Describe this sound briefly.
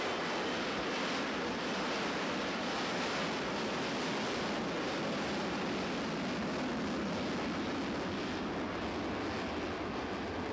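Lockheed Martin F-35B Lightning II in the hover.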